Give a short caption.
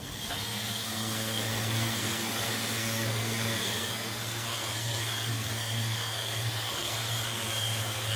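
150 mm orbital sander with a 120-grit Norton Blaze disc sanding a timber board, run with dust extraction drawing through its hose. It is a steady motor hum with a high whine over a hiss of abrasive and air.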